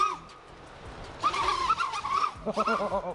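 People crying out and laughing in short, high-pitched bursts while a small FPV quadcopter flies erratically, its motors buzzing faintly underneath.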